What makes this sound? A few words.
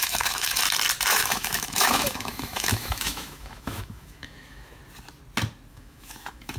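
pack wrapper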